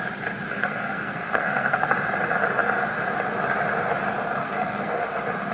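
Glass electric kettle heating water before the boil: a faint, steady crackling hiss as small bubbles form and collapse on the heating plate. It grows louder about one and a half seconds in.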